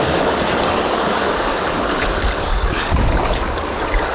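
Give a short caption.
Wind buffeting the microphone over a steady wash of shallow seawater, with irregular splashes as someone wades through it.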